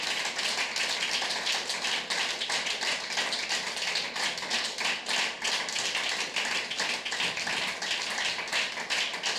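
Audience applauding steadily, a dense patter of individual hand claps.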